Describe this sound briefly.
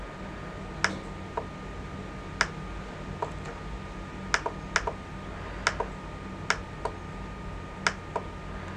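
Computer mouse button clicks: about twenty short, sharp clicks at irregular spacing, some in quick pairs, over a faint steady hum.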